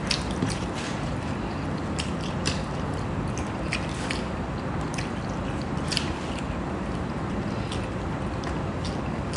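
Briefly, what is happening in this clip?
Close-up eating sounds: chewing with scattered short, soft clicks as fried fish and rice are eaten by hand.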